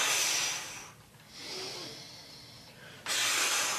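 A man breathing hard through a body-weight scapular shrug, his breaths paced to the reps: a long breath out, a fainter breath about halfway through, then a sudden loud breath out near the end as he squeezes his shoulder blades.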